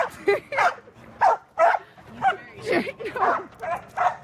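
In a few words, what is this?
dog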